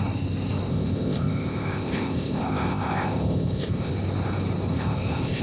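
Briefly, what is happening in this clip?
Condor Mayflower knife blade shaving thin curls off a wooden stick, a soft scrape with each of about a dozen irregular strokes. Under it runs a steady high-pitched insect trill, likely crickets.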